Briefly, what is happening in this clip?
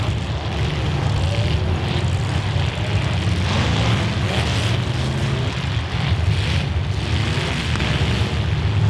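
Demolition derby cars' engines running and revving, their pitch repeatedly swinging up and down, with several sharp crashes of cars colliding.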